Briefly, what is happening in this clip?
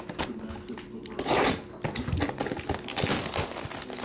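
A trading card box and its wrapping being torn open and its packs handled.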